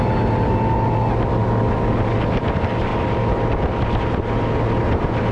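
Motorboat running at speed: a steady engine drone with rushing wake water and wind buffeting the microphone.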